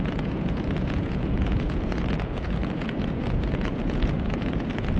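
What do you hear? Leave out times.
Steady rain falling.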